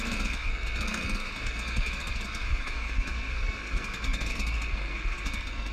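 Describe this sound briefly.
Dirt bike engine running and blipping at low speed as the bike is ridden slowly.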